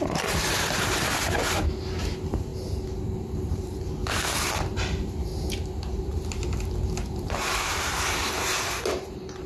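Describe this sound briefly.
Plastic and cardboard toy-doll packaging rustling and crinkling in irregular bursts, with a few small clicks, as the doll is cut free of the ties holding it in its box.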